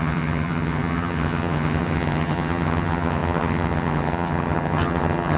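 Steady wind rumble and hiss on the microphone of a handheld camera outdoors, with a few faint clicks about four and a half seconds in.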